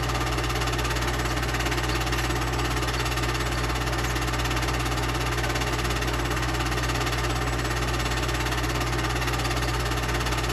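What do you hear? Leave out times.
Film projector running with a steady mechanical hum and a low drone.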